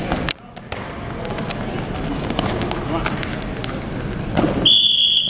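Gym crowd chatter with scattered sharp knocks and thuds from the fighters on the mat. About four and a half seconds in, a referee's whistle sounds one long, steady, shrill blast, the loudest sound.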